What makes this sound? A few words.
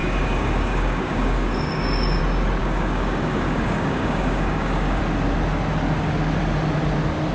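diesel railcar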